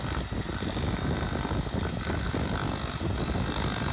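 A 2.2 kW (3 hp) electric motor running at about 2,800 rpm with a wooden board pressed against its spinning steel shaft. The wood rubs on the shaft in a loud, rough, steady grind.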